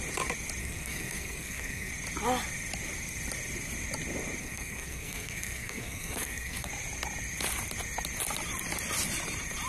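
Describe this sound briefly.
A steady chorus of night insects trilling at two high pitches, with faint scattered crackles from the charcoal fire under the grilling fish. A few short voices come and go.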